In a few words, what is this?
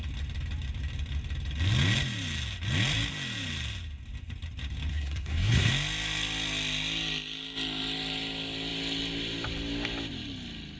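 truck engine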